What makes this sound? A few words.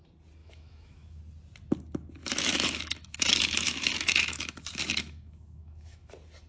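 dog kibble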